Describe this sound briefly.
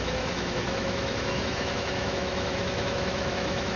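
Fire engines' diesel engines idling at a fire scene, a steady heavy hum.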